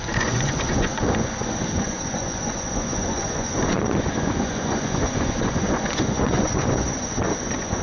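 Electric unicycle rolling along a paved sidewalk: steady tyre rumble and wind on the camera's microphone, with a constant high whine and sharp knocks from bumps, the loudest about halfway through and two more near the end.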